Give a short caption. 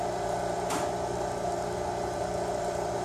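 Vacuum pump running steadily, a hum made of several steady tones.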